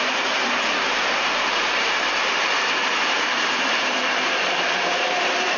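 Mat '54 electric trainset rolling past along the platform, a steady rumble of wheels and running gear. A faint high tone joins near the end.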